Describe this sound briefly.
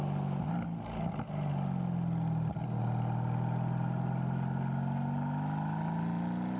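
2015 Mercedes-AMG GT's 4.0-litre twin-turbo V8 exhaust, heard from a microphone outside the boot while driving. The engine's pitch falls and climbs several times as the car slows and accelerates through the gears.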